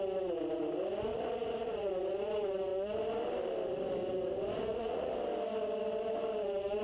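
Brushless motors and propellers of an FPV quadcopter whining in flight, the pitch wavering up and down with throttle changes.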